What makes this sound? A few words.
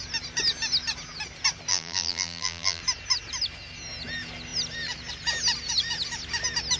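bird flock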